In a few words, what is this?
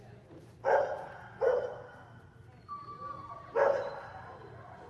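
dog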